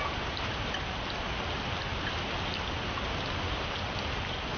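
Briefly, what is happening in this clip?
Steady rain falling, a continuous even hiss. A few brief clicks stand out over it.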